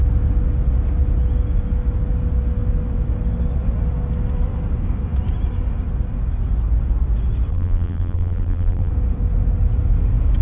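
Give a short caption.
A steady low rumble, with the faint thin whine of the MN82 scale RC truck's small electric motor and gears coming and going as the truck crawls over dry pine needles.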